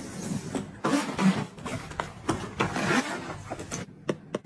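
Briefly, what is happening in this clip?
Zippers being drawn on fabric packing cubes and a zippered toiletry bag, with rustling of the fabric as they are handled, in a run of short scraping strokes.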